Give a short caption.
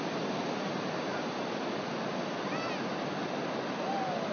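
Ocean surf washing steadily.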